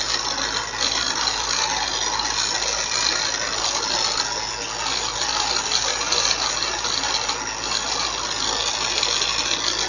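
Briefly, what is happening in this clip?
Bench grinder running steadily while small plastic toy-car wheels are held against the grinding wheel to grind out their insides, a continuous grinding noise over the motor's hum.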